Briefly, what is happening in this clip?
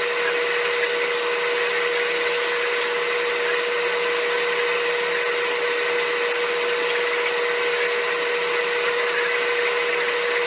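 A steady mechanical hum with a constant whine that does not change throughout.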